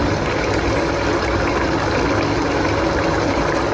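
Thick chicken gravy bubbling steadily as it simmers, with a wooden spatula stirring through it, while the gravy is cooked down to thicken.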